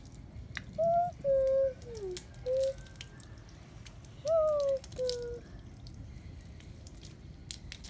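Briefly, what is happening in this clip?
Rainwater dripping and ticking onto a wet concrete surface.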